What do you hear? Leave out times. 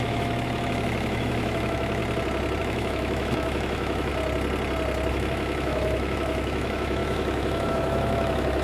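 John Deere 790 compact tractor's three-cylinder diesel running steadily under way, loud from inside the cab.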